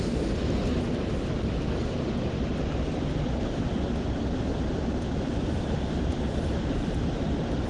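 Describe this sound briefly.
Steady rush of the Arno pouring over a weir.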